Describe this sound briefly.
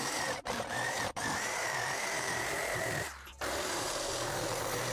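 Stanley SJ45 jigsaw running at medium-to-high speed with a wood-cutting blade, sawing through an MDF board.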